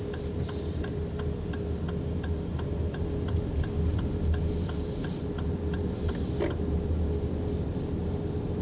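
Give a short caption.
Cabin noise inside a 2024 Lexus RX350h hybrid SUV moving slowly: a steady low rumble of tyres and drivetrain with a faint steady hum.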